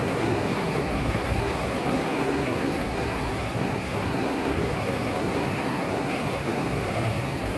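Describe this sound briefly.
Heavy rain falling: a steady, even noise that holds without a break.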